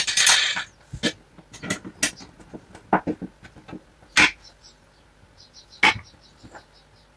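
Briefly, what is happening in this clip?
Aluminium extrusion profiles handled on a wooden table: scattered knocks, clicks and short scrapes as the bars are set down and pushed together.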